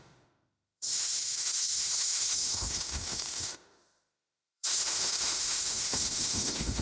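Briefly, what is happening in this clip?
Stick-welding arc crackling and sizzling as a flux-coated electrode burns along a weld bead on steel.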